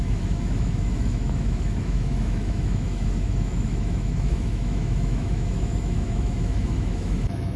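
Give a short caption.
Steady low rumble of gym background noise with a faint constant hum, unbroken by any distinct knocks or clicks.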